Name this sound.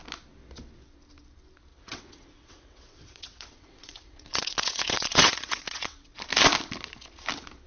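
cellophane packs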